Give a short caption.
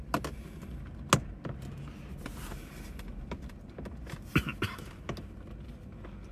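Hands working the Lexus RC350's gear shift knob and boot while unscrewing the knob, giving about five sharp clicks and knocks.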